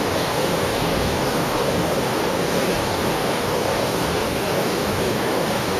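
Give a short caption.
Steady faint hiss of the recording's background noise, with no distinct sounds.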